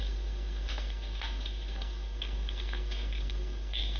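Computer keyboard being typed on: faint, irregular keystroke clicks over a steady low electrical hum.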